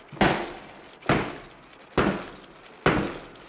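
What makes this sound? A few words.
percussion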